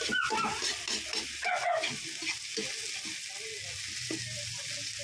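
Metal spatula scraping and tossing chopped green onions and red chilies in a hot oiled wok, over a steady sizzle of frying, with two sharper scrapes about half a second and two seconds in.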